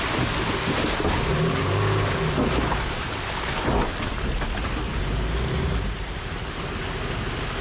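Rushing water from a fast, rocky river, steady throughout, with a 4WD's engine running underneath as a low rumble.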